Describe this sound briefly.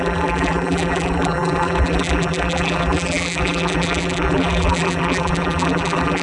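Metro-North M8 electric multiple-unit train running on the elevated track alongside.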